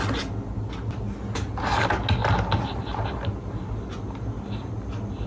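Light plastic clicks and scratches from hands handling a toy RC car and its remote on a tabletop, thickest about one and a half to two and a half seconds in, over a faint steady low hum.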